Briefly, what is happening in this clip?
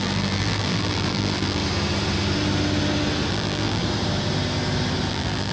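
High-pressure misting system running: a steady hiss of spray with a low machine hum under it.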